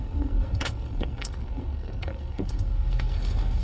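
Inside a slowly moving car: a steady low engine and road rumble, with scattered light clicks and rattles from the cabin.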